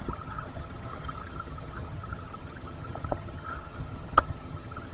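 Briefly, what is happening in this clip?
Pedal-drive fishing kayak under way on calm sea.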